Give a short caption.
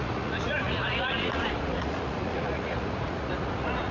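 Futsal players shouting short calls to one another across an outdoor court, with a few sharp knocks of the ball being kicked. A steady low hum runs underneath.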